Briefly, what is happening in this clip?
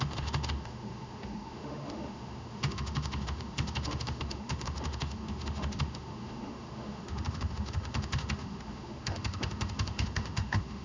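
EPSON Direct Endeavor NY40S laptop keyboard keys being tapped one after another.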